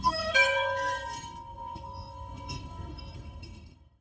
Sound effects > Objects / House appliances
BELLLrg-Samsung Galaxy Smartphone, CU Rope Hung Bell, Ringing Nicholas Judy TDC
A rope hung bell ringing. Recorded at Luray Valley Museums and Gardens.
hung, Phone-recording, ring